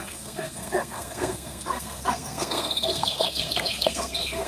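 German shepherd nosing and pawing in loose soil: faint scattered soft scuffs. A faint rapid high ticking runs for about two seconds in the second half.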